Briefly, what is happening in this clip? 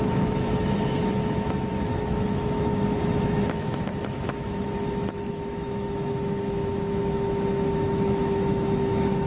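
Airbus A320-232's IAE V2500 turbofan engines at idle during taxi, heard from inside the cabin over the wing: a steady tonal hum over a low rumble.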